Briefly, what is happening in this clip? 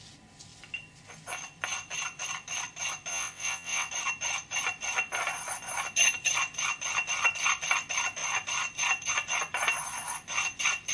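Pestle grinding pigment paste in a white ceramic mortar.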